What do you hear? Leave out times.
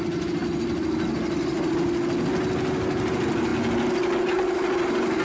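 Mobile screening plant running: a steady mechanical hum and drone from its engine and spring-mounted vibrating screen, with soil and stone being fed along its conveyor.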